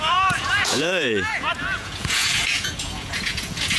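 Footballers shouting short calls to each other during play, several rising-and-falling shouts in the first second and a half, with a few sharp knocks in between.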